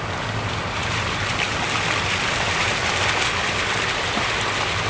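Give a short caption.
A car driving through shallow floodwater over a road: a steady hiss of water sprayed up by the tyres over a low engine and road hum.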